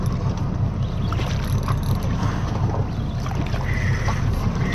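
Steady low rumble aboard a fishing boat at sea, with two short, faint high whines near the end.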